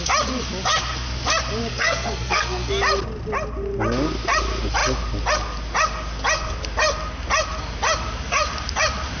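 A dog barking repeatedly in a steady rhythm of about two barks a second, with a short break of about a second partway through.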